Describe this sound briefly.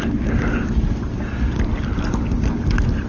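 Steady low rumble and faint hum of a fishing boat on the water.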